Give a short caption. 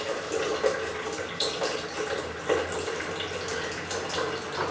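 A spatula stirring a thick, wet prune-and-banana paste with grated coconut in a glass bowl: a steady wet scraping with small irregular clicks of the spatula against the glass, over a low steady hum.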